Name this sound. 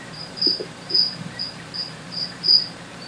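cricket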